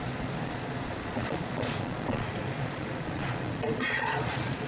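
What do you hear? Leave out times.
Paratha frying in oil in a pan: a steady low sizzle, with a metal spatula scraping and tapping against the pan now and then.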